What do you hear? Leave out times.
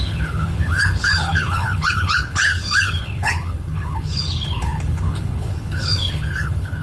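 Puppies squealing and whimpering in a string of short, high-pitched calls while crowding around food bowls.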